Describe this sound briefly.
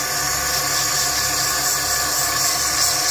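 A wood lathe spinning a pen blank while hand-held 220-grit sandpaper is pressed against it: a steady motor hum under the hiss of the abrasive on the turning wood, the hiss letting up briefly a few times.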